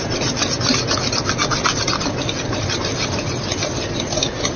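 Wire balloon whisk beating thin cake batter in a plastic bowl: soft, quick, repeated scraping and swishing strokes, a few knocking a little harder against the bowl.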